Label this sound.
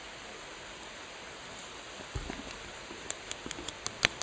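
stone hammering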